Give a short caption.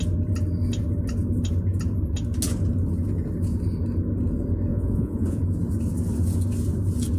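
Steady low road and engine hum of a car driving, heard from inside the cabin, with light clicks and rattles over it.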